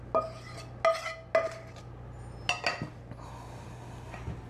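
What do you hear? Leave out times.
A utensil scraping and knocking against a stainless steel frying pan as the cooked sausage mixture is tapped out into a bowl: about ten sharp clinks, each leaving the pan ringing briefly.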